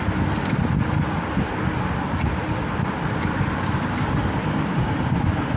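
Hands working wet papier-mâché around a small vase's neck: irregular soft handling thumps and rubbing, with scattered light clinks of bangles on the wrist.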